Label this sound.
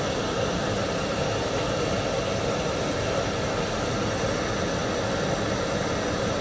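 camp stove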